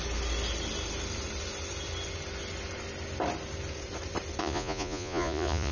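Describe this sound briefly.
Chickpeas, onions and green chillies sizzling in a nonstick frying pan while a wooden spatula stirs and scrapes them, with frequent short knocks against the pan.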